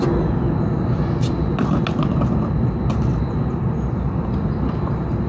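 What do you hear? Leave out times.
Steady low outdoor rumble.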